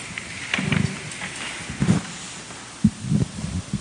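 Handheld microphone being handled and passed: a few irregular low bumps and rustles, with faint clicks.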